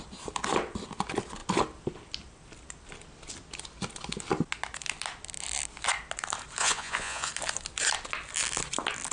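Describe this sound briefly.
Slime mixed with foam beads being squished and stretched by hand: quiet crackling and crunching of the foam balls, with sticky tearing as the slime pulls apart. The crackle comes in busy spells.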